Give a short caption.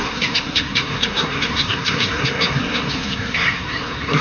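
Many wild birds calling at once, a dense mix of overlapping chirps and honking calls that comes and goes in waves.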